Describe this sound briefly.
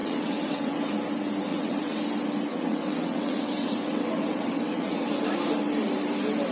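Steady industrial drone of factory machinery around a big bag filling station: an even hiss of air with a constant low hum, no separate clanks or knocks.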